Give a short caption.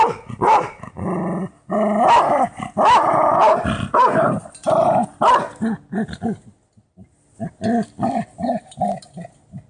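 A pit bull–Great Dane mix dog growling in repeated bursts while guarding its toy from its owner.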